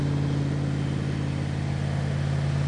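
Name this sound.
car engine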